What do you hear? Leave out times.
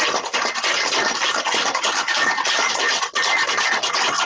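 Ice cubes rattling inside a Boston shaker being shaken hard and continuously, the cocktail being chilled and mixed.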